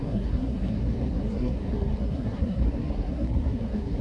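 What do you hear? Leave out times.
Steady low rumble inside the passenger cabin of an Airbus A320neo on final approach: engine and airflow noise, with a faint steady hum over it.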